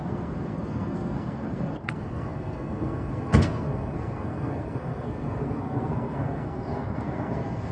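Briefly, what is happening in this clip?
Steady outdoor street noise.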